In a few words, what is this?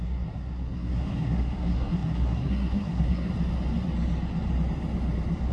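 diesel locomotive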